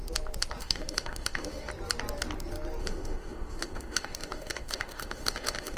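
Thin plastic serum ampoule crinkling and clicking as it is squeezed out into a plastic hair-dye applicator bottle: a run of small, irregular clicks.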